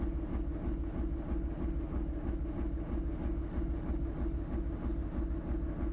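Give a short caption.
Boat engine running steadily under way, a rapid low throb under a steady hum, heard from aboard the boat.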